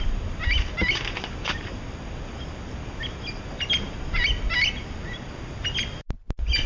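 Birds chirping outdoors: short, high calls and little pitch glides scattered through, in small clusters, over faint background noise. The sound cuts out completely for a moment near the end.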